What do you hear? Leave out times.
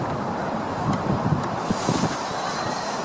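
Steady outdoor background hum, typical of distant city traffic.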